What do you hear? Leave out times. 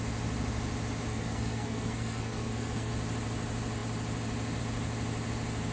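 An engine running steadily at an even speed: a deep, constant hum with no change in pitch or loudness.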